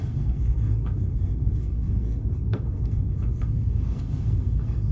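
Marker writing on a glass lightboard: a few faint, short squeaks and taps of the pen tip, the clearest about two and a half seconds in, over a low steady hum.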